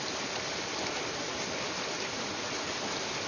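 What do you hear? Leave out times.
Rain-swollen mountain stream in full spate, water rushing and splashing over boulders in small cascades with a steady, even sound.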